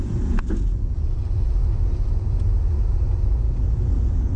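Old car driving, heard from inside the cabin: a steady low rumble of engine and road noise, with one brief sharp sound about half a second in.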